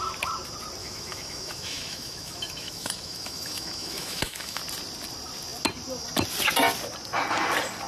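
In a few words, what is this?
fish gutting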